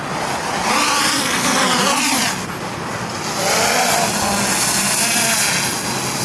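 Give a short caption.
Traxxas Aton quadcopter's motors and propellers whirring overhead. The sound swells in several loud surges with rising and falling pitch as the throttle is punched through flips.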